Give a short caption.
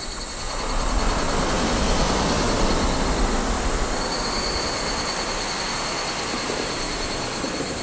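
Small waves breaking around a rock and washing up a sandy beach, the surf swelling several times, with a low, uneven rumble underneath.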